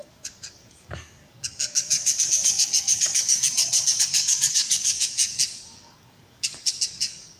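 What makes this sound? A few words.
lovebird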